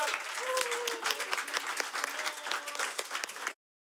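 A small group clapping by hand, with voices over it, cutting off suddenly near the end.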